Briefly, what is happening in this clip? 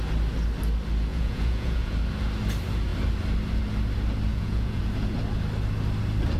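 Aboard a former Tokyu 8000-series electric train: a steady low hum and rumble, with a few faint clicks.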